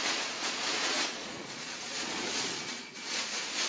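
Plastic carrier bag rustling and crinkling in irregular spells as clothes are handled in and out of it.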